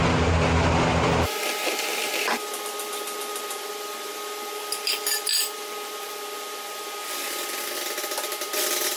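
A few faint, short metallic clicks and clinks over a low steady background hum, the noisier background cutting off abruptly a little under one and a half seconds in.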